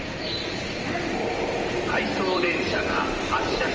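Tobu 70000 series electric train pulling out of an underground-style station platform, a steady rumble of wheels and running gear that echoes under the station roof. Voices join in about halfway through.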